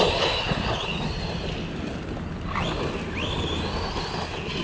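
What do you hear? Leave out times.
Electric motor of a Losi Lasernut RC car whining up and down in pitch as it is throttled.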